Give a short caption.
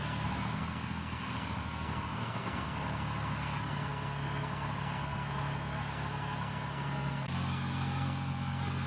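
Heavy tracked military vehicle's engine running steadily.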